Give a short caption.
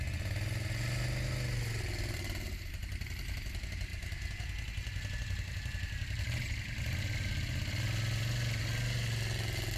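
Quad bike (ATV) engines running and revving on a muddy trail, the engine note rising and falling with the throttle.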